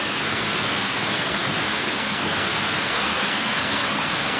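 Kanabuan Falls waterfall: a steady, even rush of falling water.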